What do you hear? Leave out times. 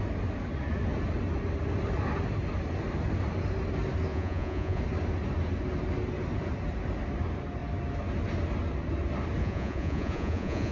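Inside an R142A subway car running between stations.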